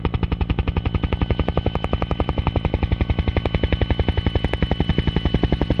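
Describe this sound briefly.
Bell UH-1 Huey helicopter running close by: the two-bladed main rotor beats in a fast, even thump over the turbine engine.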